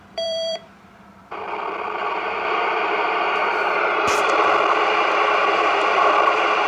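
AnyTone AT-6666 transceiver powering on with a short beep, then its speaker hissing with steady receiver static that swells up and holds. A single click sounds about three and a half seconds in.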